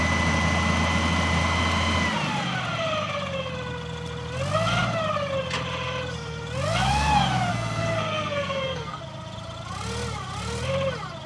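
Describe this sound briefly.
Yale propane forklift running at high revs while driven, with a high whine that follows engine speed.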